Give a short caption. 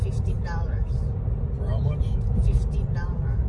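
Steady road rumble and tyre noise inside a moving car's cabin, with faint, indistinct talking at times.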